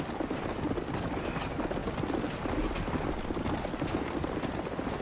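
Horses galloping, a dense steady run of many hoofbeats, heard faintly on the anime's soundtrack.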